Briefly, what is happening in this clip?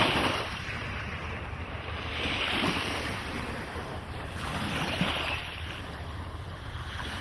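A boat's engine drones steadily under wind on the microphone and water washing past the hull.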